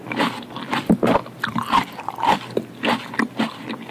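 Close-miked chewing of tomato: irregular mouth clicks and crackles, several a second.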